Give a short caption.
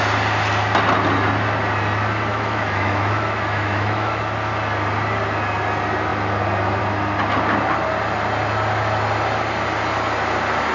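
Liebherr R962HD crawler excavator's diesel engine running steadily with a heavy low hum while it works.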